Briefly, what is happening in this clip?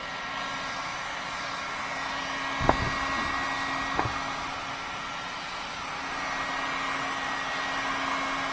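Handheld electric heat gun blowing steadily with a motor hum while it heats the shoe polish on a leather boot to melt it into the leather.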